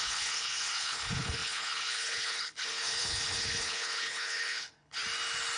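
Makita DTD153 18V brushless cordless impact driver running freely with no load, a steady whine without hammering. It stops briefly twice and starts again as the trigger is released and pulled.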